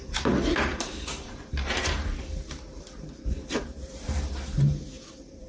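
Handling noise close to the microphone: several light knocks and clicks with a low rumble, the loudest about half a second in and again about four and a half seconds in.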